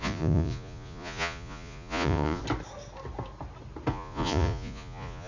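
Knocks and clunks of a glass blender jar and its plastic lid being handled, with the loudest thud near the end of the jar being set onto an Oster blender base; the motor is not running.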